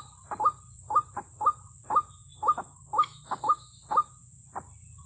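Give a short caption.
White-breasted waterhen calling.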